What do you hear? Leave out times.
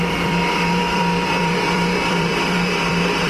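Electric stand mixer running steadily at one speed, its beater working a cream filling in a stainless steel bowl, with a constant motor hum and whir.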